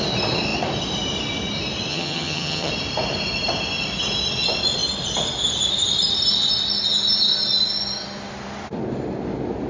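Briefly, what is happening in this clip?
MBTA Orange Line subway train moving through an underground station, its steel wheels squealing high-pitched over a steady rumble. The squeal comes in two long stretches.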